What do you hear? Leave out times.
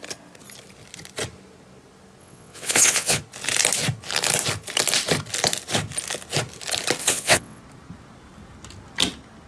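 Slime being pressed and squeezed by hand, giving sharp pops and crackles.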